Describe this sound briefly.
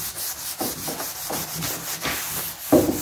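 Fine abrasive sanding pad scrubbed by hand over a solid oak door, working stripper into the old polyurethane finish: a quick, uneven run of rubbing strokes.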